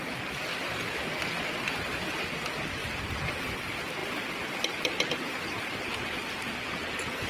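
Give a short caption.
River water flowing steadily, an even rushing with no break.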